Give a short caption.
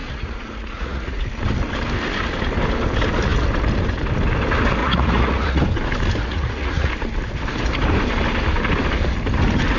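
Wind buffeting the camera microphone and mountain bike tyres rolling fast over a dirt and gravel trail, with frequent knocks and rattles from the bike over stones and bumps.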